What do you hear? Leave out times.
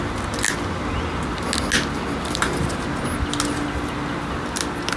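Obsidian knife edge being pressure-flaked with a pointed hand tool to sharpen it.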